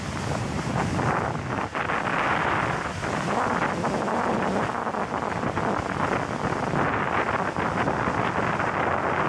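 Ocean surf breaking and whitewater washing in, a steady rushing that swells and eases, with wind buffeting the microphone.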